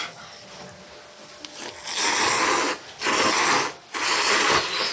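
A woman blows briefly on a chopstick-load of instant ramen noodles, then slurps them up in three long, loud slurps about a second each.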